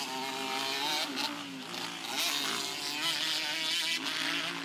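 Motocross dirt bikes' engines revving up and down as they ride the track, several engine notes overlapping and rising and falling in pitch.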